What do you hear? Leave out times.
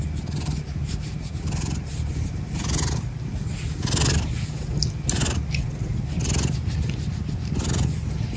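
Domestic cat purring faintly while its head is stroked.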